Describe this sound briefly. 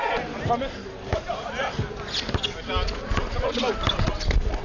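A basketball being dribbled on an outdoor hard court, a series of short bounces, among the voices of players and onlookers.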